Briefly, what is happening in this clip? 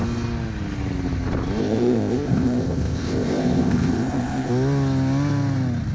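Arctic Cat F7 snowmobile's two-stroke twin, fitted with a D&D pipe and Jaws silencer can, revving up and down as the rider works the throttle through snow.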